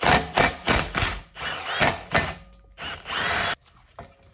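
Cordless power driver spinning out the two T45 Torx bolts that hold the wastegate actuator on a BMW N20 turbocharger: a series of short bursts, then a steadier run of under a second that stops abruptly.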